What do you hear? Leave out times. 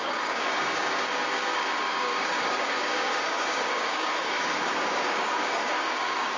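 DAMA DMD0620 CNC drilling machine's spindle driving a drill bit through a stack of metal joint plates: a steady mechanical whine and cutting noise as it drills.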